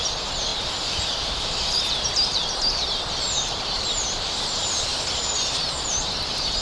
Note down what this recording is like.
hundreds of sparrows chirping and pacing around the trees. i have never seen them in those woods so it was a very unusual event. they flew away a bit when i approached but still were very active.